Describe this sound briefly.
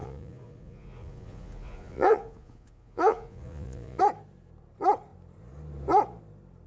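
Two guard dogs barking at someone outside their wire fence.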